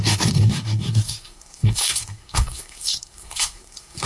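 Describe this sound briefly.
A knife cutting up a sea bass for sashimi: a run of irregular crisp crunches and knocks as the blade goes through the fish and strikes the board.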